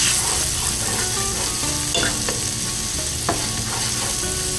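Chopped onions sizzling in a hot skillet while a wooden spatula stirs and scrapes them, loosening the browned chicken bits stuck to the bottom. A sharp knock comes about two seconds in, and a smaller one a little later.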